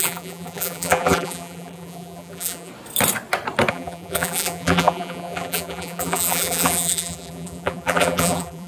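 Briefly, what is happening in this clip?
A ring of keys jangling and clicking in irregular bursts as a key is worked in a wall-mounted Medeco key switch to unlock a holding cell door.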